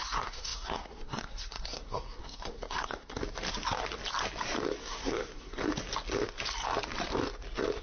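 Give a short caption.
Close-up crunching of crushed clear ice being bitten and chewed, a dense run of sharp, irregular crackling crunches, with the scrape of a metal spoon in the ice.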